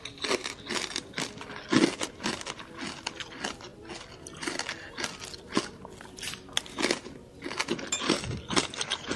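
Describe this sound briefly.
Close-up crunching and chewing of crispy pata, a deep-fried pork leg, with many sharp irregular crunches as the crisp skin is bitten and chewed.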